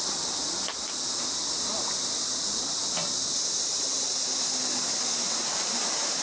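A steady high hiss with a few sharp knocks, two of them close together about half a second in.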